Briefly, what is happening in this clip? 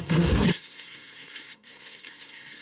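A wooden pestle grinds dry hojicha (roasted green tea) leaves in a ridged ceramic suribachi mortar.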